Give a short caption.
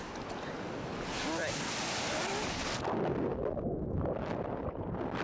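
Ocean wave breaking over a swimmer's waterproof camera held at the waterline: loud rushing surf and splashing.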